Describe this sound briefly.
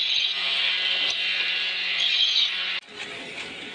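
Wooden strip ground against a motor-driven abrasive disc: a loud, steady grinding hiss over the motor's low hum.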